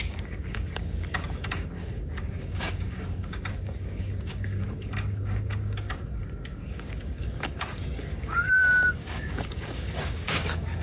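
Soft handling noises of a vinyl graphic decal being pressed and smoothed onto a dirt bike's plastic number plate: scattered light taps, rubs and paper rustles, over a low steady hum. About eight seconds in, a single short whistle rises and then holds briefly.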